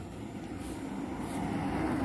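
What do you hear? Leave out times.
A motor vehicle passing on a road.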